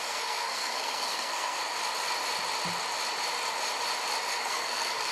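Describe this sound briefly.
Hot-air coffee roaster running: a steady fan whir with a high tone above it, and the beans rattling as they tumble in the roasting chamber.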